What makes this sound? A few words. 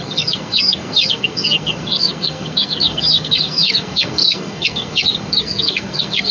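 chick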